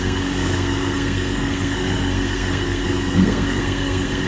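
Steady background machine hum with a few fixed tones, and one faint short knock about three and a half seconds in.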